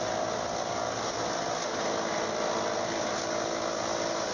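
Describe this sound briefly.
Forage chopper running steadily under load while bundles of green grass stalks are fed into it and cut.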